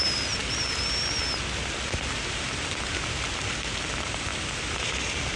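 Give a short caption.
Steady rain falling, an even hiss throughout.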